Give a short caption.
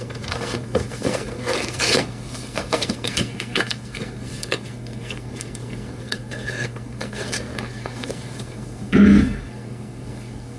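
Packaging being handled and put back into a shipping box: scattered rustling, crinkling and small clicks of plastic and cardboard over a steady low hum.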